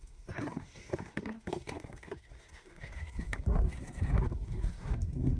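Steel pots and plastic jugs clattering and knocking as they are set down in a concrete washing trough. From about three and a half seconds in, tap water runs onto them, with wind rumbling on the microphone.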